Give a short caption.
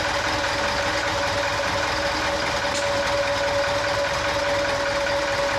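Farm tractor's diesel engine idling steadily just after starting, inside an enclosed brick shed, with a fast, even clatter.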